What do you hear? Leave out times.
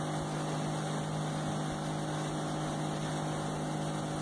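Motorboat engine running steadily while towing two kneeboarders.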